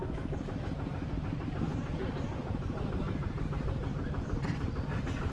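A motor running steadily with a fast, even low chugging.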